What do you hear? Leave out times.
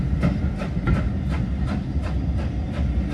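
BR Standard Class 5 steam locomotive 73082 Camelot getting away with a train.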